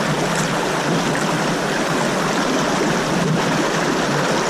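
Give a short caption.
Flowing river water rushing steadily.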